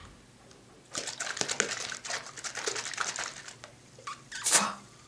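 Fizzing crackle of shaken Pepsi foaming up in the bottle and in a drinker's mouth, a dense fine crackle lasting a couple of seconds, followed by one short loud burst near the end.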